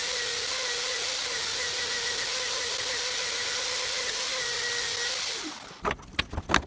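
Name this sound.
buffing wheel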